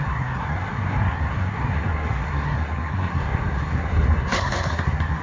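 A steady low rumble, with one sharp wooden knock about four and a half seconds in as the hive boxes are handled.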